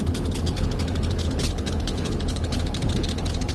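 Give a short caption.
EMD GP38-2 diesel locomotives moving slowly at yard speed, their engines rumbling and growing louder as they approach, with a rapid, even clicking and rattling over the top.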